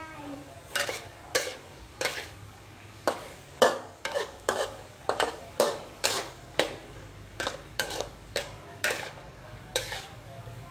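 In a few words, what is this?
wok stirring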